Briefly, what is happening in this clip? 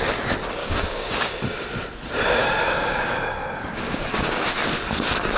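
Rustling and scraping of a sleeping bag's nylon compression sack and its straps as they are handled and loosened.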